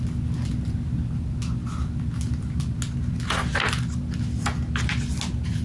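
A picture book's paper page being turned: a few short rustles and flicks about three and a half seconds in, and a couple of smaller ones a second or so later, over a faint steady hum.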